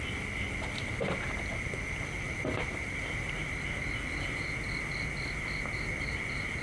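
Night insects trilling in one steady high drone, with a second insect chirping in a quick series of about four pulses a second from a little past the middle. There are two short, louder sounds about a second and a half and two and a half seconds in.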